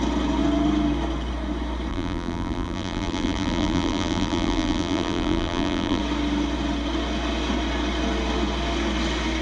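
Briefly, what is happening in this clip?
Kawasaki police motorcycle engines running as the riders pull away and ride off down the street, the engine note rising and falling. Heard through a television's speaker, with a steady low hum underneath.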